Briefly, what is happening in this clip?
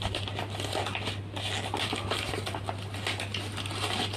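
Clear plastic packaging being handled and crinkled in the hands, an irregular run of crackles and rustles.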